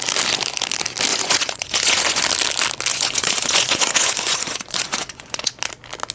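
Thin clear plastic bag crinkling as it is opened and a wax melt cube is pulled out: a dense crackle that thins to scattered crackles near the end.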